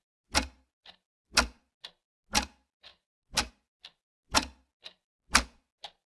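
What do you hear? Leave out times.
Clock ticking steadily.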